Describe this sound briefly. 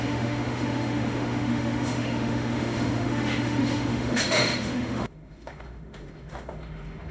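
Dishes and cutlery clinking a couple of times over a steady low mechanical hum.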